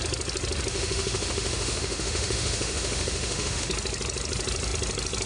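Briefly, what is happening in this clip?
Engine of an early Case tractor with steel wheels running steadily.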